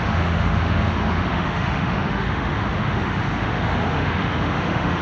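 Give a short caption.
Steady rumble of busy city highway traffic heard from high above.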